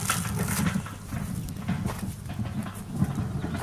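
Footsteps over soft garden soil with a low, steady wind rumble on the microphone, and a few short scuffs and rustles.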